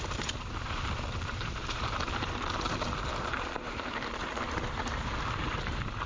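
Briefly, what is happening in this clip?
Wind buffeting the microphone over the rumble of mountain-bike tyres on a rough dirt track, with many small clicks and rattles from the bike.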